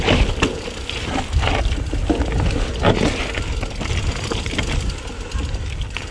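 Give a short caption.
Mountain bike ridden over a rough trail, heard from a chest-mounted action camera: wind rumble on the microphone and tyre noise, with frequent clatters and knocks as the bike goes over bumps.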